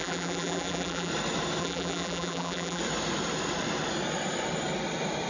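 Handheld gas torch burning with a steady, even hiss.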